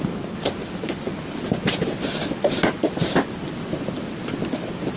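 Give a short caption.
Scattered light clicks, taps and knocks of hand work on a motorcycle, such as tools and parts being handled.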